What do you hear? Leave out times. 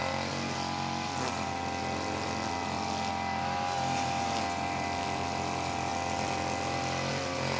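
Backpack brush cutter's small petrol engine running at cutting speed while its head trims grass, its pitch dipping and picking up again a few times as the throttle and load change.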